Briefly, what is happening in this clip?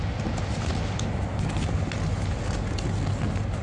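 Paper rustling and crackling as a folded phone instruction leaflet is handled and unfolded, with scattered sharp clicks and crinkles.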